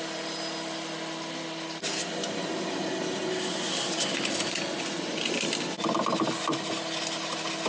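Paper backing being peeled off a self-adhesive lining sheet: rustling and crackling, with the loudest crinkles a little past the middle as the sheet is handled and pressed into a wooden box, over a steady low hum.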